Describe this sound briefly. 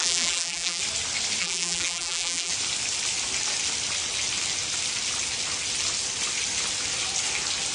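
Heavy rain falling steadily on foliage, a dense hiss.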